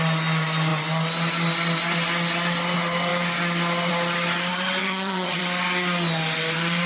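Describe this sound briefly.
DeWalt random orbital sander running continuously on a wooden stair tread with coarse 40-grit paper, sanding down the wear.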